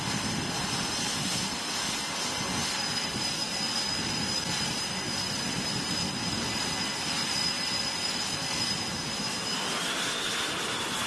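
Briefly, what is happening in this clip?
Jet engines of F/A-18 fighters running on a carrier flight deck: a steady rushing noise with a high turbine whine.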